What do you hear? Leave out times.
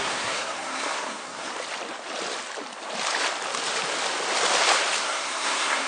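Sea waves washing onto a beach.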